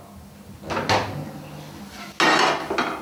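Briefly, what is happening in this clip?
Kitchen handling noises.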